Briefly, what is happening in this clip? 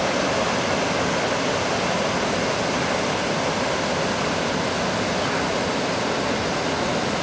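Waterfall rushing steadily as white water cascades over rock ledges into a pool below.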